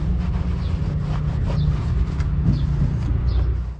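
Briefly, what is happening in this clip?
Heavy diesel engine idling with a steady low rumble.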